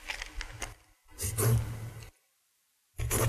Writing Checkmarks with Different Tools
This is a variety of written checkmarks using a few different tools - a pen, pencil, marker, and stylus. Recorded with a Blue Yeti USB mic.
If you find the sound useful for your project, I would love to see what you made! Thanks!
writing, pen, draw, marker, pencil, checklist, stylus, write, drawing, paper, checkbox, swipe, check